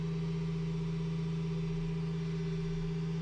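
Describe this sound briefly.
A watermaker's new electric high-pressure pump running with a steady hum.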